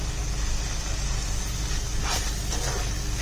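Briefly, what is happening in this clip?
Masala sautéing in a non-stick pan over a steady low rumble and hiss.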